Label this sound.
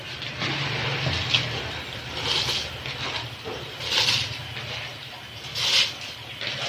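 rice pouring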